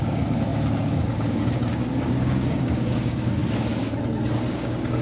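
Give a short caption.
Banger racing cars' engines being revved, the pitch swinging up and down with the throttle.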